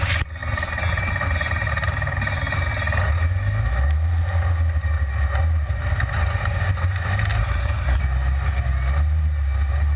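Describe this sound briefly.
Side-by-side UTV's engine running while it drives a rough dirt trail, heard from inside the open cab: a steady low drone that swells and eases with the throttle.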